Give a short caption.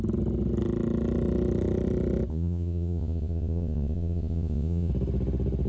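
Motorcycle engine running steadily while riding along a road.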